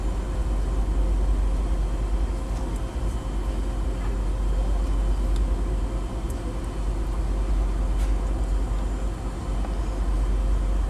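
Cabin noise of a McDonnell Douglas DC-9-51 taxiing: a steady low rumble with faint steady whines from its rear-mounted Pratt & Whitney JT8D turbofans at taxi power, heard muffled from a forward seat. A few faint ticks are heard over it.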